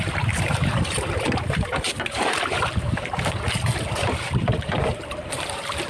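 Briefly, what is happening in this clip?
Noise aboard a small boat on open water: wind buffeting the microphone and water moving around the hull, with frequent irregular knocks and splashes.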